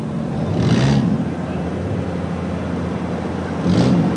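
Engines of a pack of demolition derby cars running and revving together, a steady low drone with two brief, louder surges about a second in and near the end.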